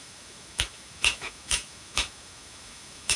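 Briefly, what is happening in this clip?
Desk gear being handled around a mechanical keyboard.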